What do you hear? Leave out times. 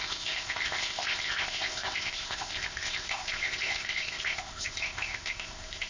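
Beef strips coated in egg and cornflour frying in hot oil in a pan.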